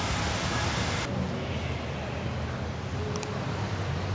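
Street traffic ambience: a steady low rumble of passing vehicles. A hiss over it cuts off about a second in, leaving mainly the rumble.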